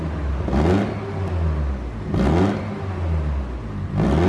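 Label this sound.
car exhaust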